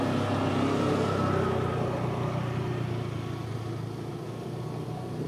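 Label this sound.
vehicle engine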